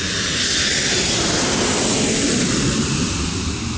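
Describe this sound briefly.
Airplane flying past.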